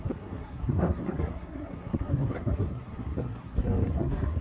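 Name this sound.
bench vise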